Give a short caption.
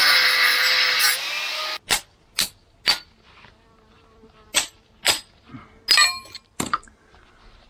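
Angle grinder cutting through a steel bar, trimming the excess top piece off a new bulldozer track pin, in several runs.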